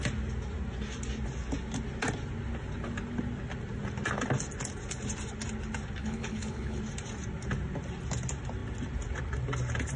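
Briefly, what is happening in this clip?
Hands handling a small cardboard product box while opening it: scattered light taps, scrapes and clicks, with a few sharper knocks, over a low steady hum.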